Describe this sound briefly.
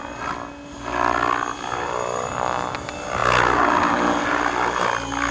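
Align T-Rex 700X electric RC helicopter in 3D aerobatic flight, its main rotor turning at a low 1700 rpm headspeed.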